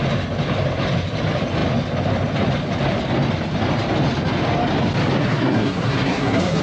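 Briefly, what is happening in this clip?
Tractor engine running steadily, loud and close, starting abruptly.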